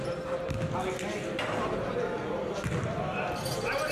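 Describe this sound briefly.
Basketballs bouncing irregularly on a hardwood gym floor, with indistinct voices of players echoing in a large hall.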